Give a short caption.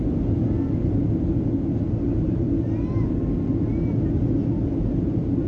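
Steady cabin noise of a Boeing 737-700 in flight, heard from a window seat over the wing: a constant low rush of its CFM56-7B engines and airflow. Faint voices come through now and then.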